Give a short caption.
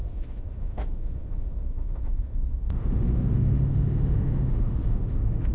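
Steady low rumble of a truck driving slowly on a sandy dirt road, heard from inside the cab: engine and tyre noise.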